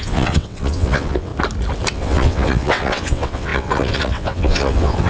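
Close-miked chewing and lip-smacking on sauce-glazed chicken wings: a steady run of short, sharp clicks and smacks.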